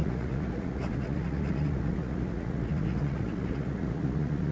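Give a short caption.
Graphite pencil lightly shading on paper, a soft continuous scratching with light pressure for a pale value. A steady low hum runs underneath.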